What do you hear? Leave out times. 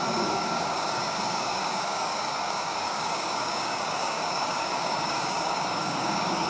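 Lockheed Martin F-22 Raptor's twin Pratt & Whitney F119 turbofans in flight: steady rushing jet noise with several high, whining tones held over it.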